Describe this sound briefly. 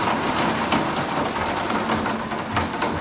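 Heavy storm rain heard from inside through a window: a steady wash of rain with scattered sharp ticks of drops striking the glass.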